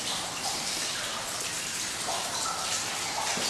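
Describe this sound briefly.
Water dripping and pattering from the ceiling of an old stone railway tunnel, many drops at once like rain indoors, with a few louder splats or knocks among them.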